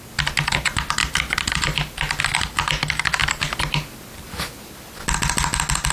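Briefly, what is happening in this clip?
Typing on a Gamakay K61 mechanical keyboard fitted with Gateron Yellow linear switches lubed with Krytox 205G0: fast runs of clacking keystrokes broken by brief pauses.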